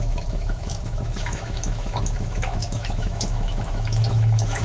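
Hot oil sizzling and crackling in a kadhai as pieces of potato-and-wheat-flour dough deep-fry, with a low steady hum underneath that grows stronger near the end.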